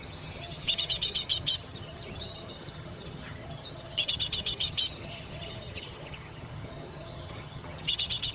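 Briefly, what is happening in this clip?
Great tit fledgling begging calls.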